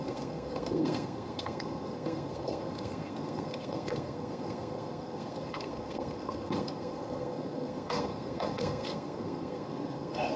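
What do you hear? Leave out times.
Hands tearing and crumbling bread over a foil baking pan: soft, scattered rustles and small taps over quiet room tone.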